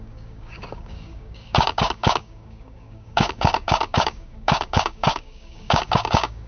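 Airsoft AR-15 electric gun (AEG) firing about fourteen sharp shots in four quick strings of three to five, fired in rapid single shots.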